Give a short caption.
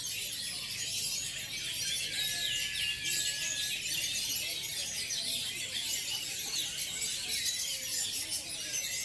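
Many caged Oriental magpie-robins (kacer) singing at once in a contest, a dense, continuous chorus of high, rapid chirps and trills. A few short, level whistle notes stand out from it several times.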